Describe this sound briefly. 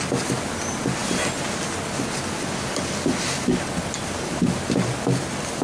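Wooden knitting needles clicking and tapping softly against each other while purl stitches are worked in wool yarn: a dozen or so faint, irregular taps.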